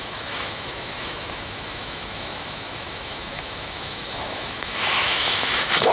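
A steady, high-pitched insect chorus. Near the end, a single sharp crack of a golf club striking a ball.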